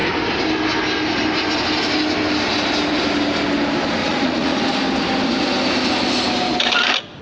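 Jet airliner flying over at cruising height: a steady rush of distant engine noise with faint tones that slowly fall in pitch. Near the end there is a brief louder rush, then the sound cuts off suddenly.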